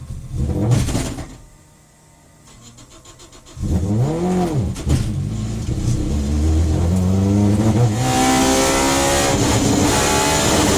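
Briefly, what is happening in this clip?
Onboard sound of a Subaru BRZ race car's short-stroke 2-litre flat-four boxer engine with individual throttles and a 4-1 exhaust, heard from inside the cabin.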